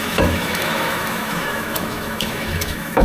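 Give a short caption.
Food sizzling steadily on a Blackstone flat-top griddle.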